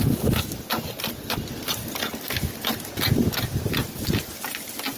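Plastic vapor barrier being peeled off a car door's inner panel, pulling away from its sticky black adhesive bead with irregular crackling clicks and some low bumps and rustling of the sheet.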